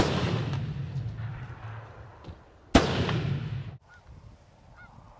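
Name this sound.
shotgun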